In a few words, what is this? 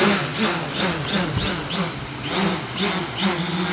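drone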